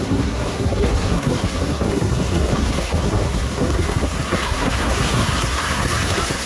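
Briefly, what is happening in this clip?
Car driving over a rough dirt road, a steady low rumble from the tyres and body.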